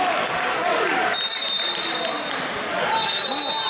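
Several voices shouting over one another in a large, echoing hall: coaches and spectators yelling at a wrestling bout in progress. A thin, steady high tone comes in twice behind the voices.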